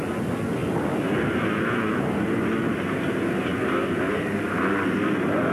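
Several racing ATV engines running at once, their pitches rising and falling as the machines accelerate and pass.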